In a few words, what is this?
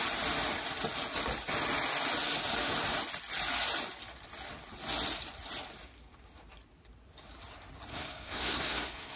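fabric rustle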